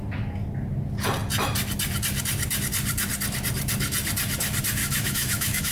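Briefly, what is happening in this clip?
A carrot being grated on a flat handheld metal grater.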